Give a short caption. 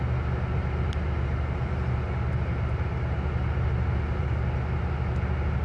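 A ferry's engines running steadily under way: a constant low drone with a steady hum above it.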